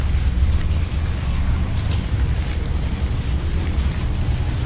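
Steady background hiss with a low hum underneath; no other event stands out.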